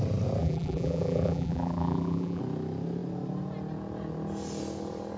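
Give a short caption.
A large coach bus's engine running as the bus creeps forward at low speed.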